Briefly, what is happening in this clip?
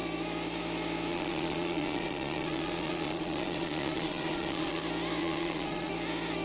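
Air scribe buzzing steadily as its tip chips chalk matrix away from an ammonite fossil, its pitch wavering a little as it bites into the stone.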